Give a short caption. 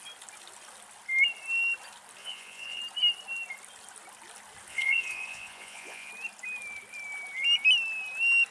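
Grey plover calling.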